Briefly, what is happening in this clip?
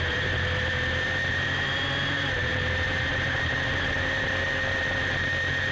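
Honda CBR250RR's 250 cc inline-four engine running at high, nearly steady revs, with small dips in pitch a few times, under a haze of wind and road noise.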